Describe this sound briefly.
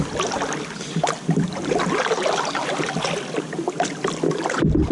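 Kayak paddle strokes dipping and splashing in lake water, with gusts of wind buffeting the microphone now and then.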